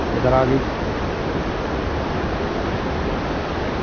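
Rain-swollen mountain river rushing over boulders: a steady, loud whitewater noise.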